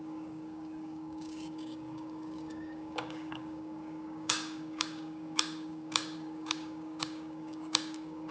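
Kitchen knife clicking against a ceramic plate as a cucumber is sliced into rounds, one tap and then a run of about eight sharp taps at roughly two a second, over a steady low hum. The sound cuts off suddenly near the end.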